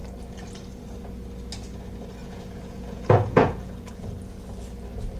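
Two quick hard kitchen clunks about a quarter second apart, about three seconds in, over a steady low hum.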